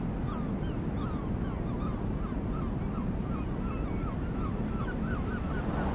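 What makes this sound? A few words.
birds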